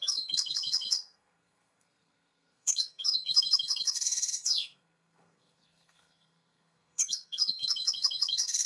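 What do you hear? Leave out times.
Domestic canary singing.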